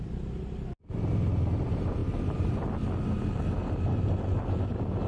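Motorcycle engine running under way, with wind buffeting the microphone. The sound drops out briefly about half a second in and comes back louder.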